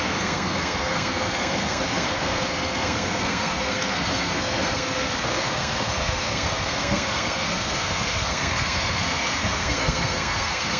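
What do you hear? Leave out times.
Airbus A400M's four turboprop engines running with their eight-bladed propellers turning as it taxis.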